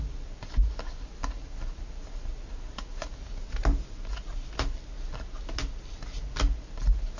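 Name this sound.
trading cards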